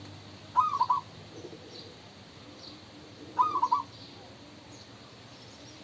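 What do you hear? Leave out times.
Male zebra dove cooing.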